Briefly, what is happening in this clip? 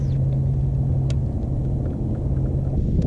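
A steady low hum over rumbling noise.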